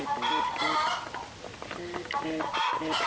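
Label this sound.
chicken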